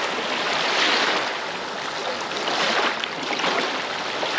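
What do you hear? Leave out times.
Small waves on a glacial lake lapping and breaking against the rocky shoreline.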